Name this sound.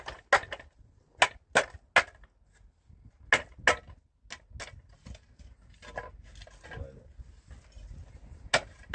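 wood striking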